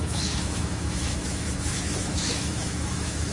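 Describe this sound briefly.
Steady mechanical hum under a constant hiss.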